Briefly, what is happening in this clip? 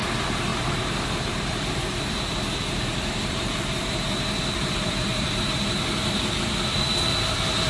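Emergency vehicles' engines idling at a road scene: a steady, continuous low rumble with a thin high tone over it.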